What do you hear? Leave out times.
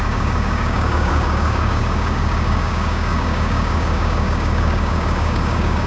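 International Harvester tractor diesel engine idling steadily.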